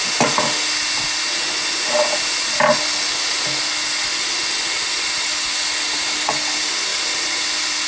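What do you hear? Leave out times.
Steady whirring hiss with a low hum from a powered-on Ultimaker 2 3D printer's cooling fans, broken by a few sharp knocks and clicks.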